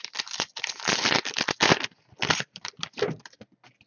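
Stack of Diamond Kings baseball cards being flipped through quickly in gloved hands: a rapid run of card-edge clicks and flicks, densest in the first two seconds, then thinning to scattered clicks.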